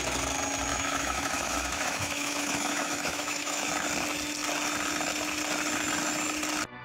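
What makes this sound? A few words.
blender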